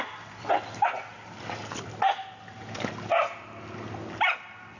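A dog barking, about six short, sharp barks at irregular intervals.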